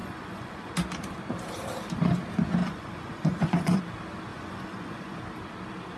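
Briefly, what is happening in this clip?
A plastic grid mounting board knocking and rattling against a plastic tub as it is tilted up and set back down.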